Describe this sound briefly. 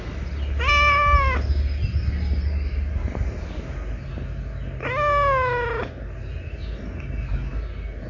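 Domestic cat meowing repeatedly.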